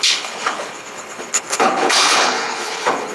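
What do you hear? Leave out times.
Stainless steel wall cabinet doors being opened and plastic jugs and bottles set down on its metal shelves: a handful of separate sharp knocks and clunks with short rustles between them.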